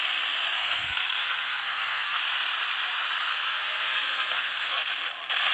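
Steady FM static hiss from a Tecsun PL-310 portable receiver's speaker on 89.8 MHz, with the distant sporadic-E station faded down into the noise. A brief louder burst of the signal breaks through about five and a half seconds in.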